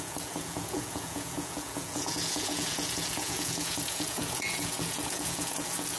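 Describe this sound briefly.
Unniyappam batter frying in hot oil in a metal pan: a steady sizzle. A few sharp knocks cut through it.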